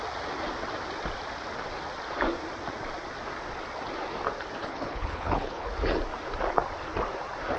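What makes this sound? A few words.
creek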